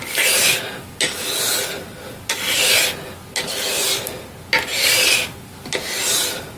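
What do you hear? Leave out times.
Dovo straight razor's steel blade stroked back and forth on a wet whetstone.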